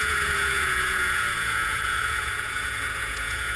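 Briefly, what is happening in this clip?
Snowmobile engine running as the sled rides over snow.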